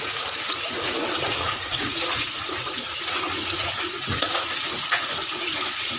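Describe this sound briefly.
Oil sizzling steadily in a metal wok as chopped onions and red chilies fry, with the occasional scrape of a spatula.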